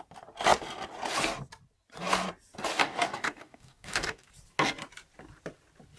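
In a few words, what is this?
plastic packaging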